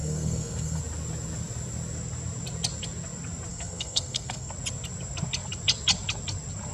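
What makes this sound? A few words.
animal call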